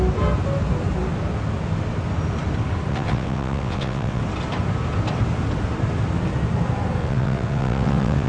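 Heavy trucks running slowly, with a steady low engine rumble and road noise. There is one short bump near the end.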